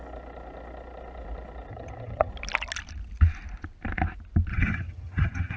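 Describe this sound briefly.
Boat engine heard muffled through the water, a steady hum of several tones over a low rumble.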